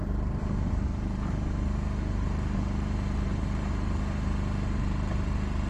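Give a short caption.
A fishing boat's engine running steadily at idle, an even mechanical drone with a constant low hum.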